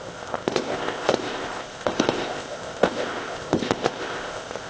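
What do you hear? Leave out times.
Weco 'Podium' fireworks compound firing: a rapid string of sharp bangs as shots burst, with crackling in between.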